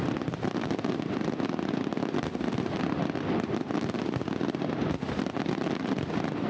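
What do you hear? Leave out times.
A fireworks display in a dense, unbroken barrage: many explosions and crackling firecracker reports overlapping, with no let-up.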